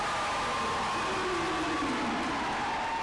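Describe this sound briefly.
A basketball bouncing and sharp short squeaks and knocks from play on a gym court.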